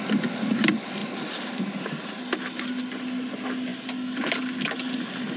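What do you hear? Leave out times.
Golf buggy driving across the course: a steady motor hum with scattered rattles and knocks from the cart.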